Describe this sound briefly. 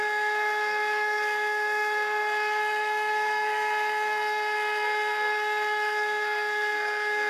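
Vacuum cleaner motor spinning a CD at high speed: a loud, steady high whine.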